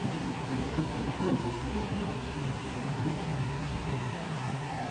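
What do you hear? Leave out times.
Fast, muddy river water rushing steadily.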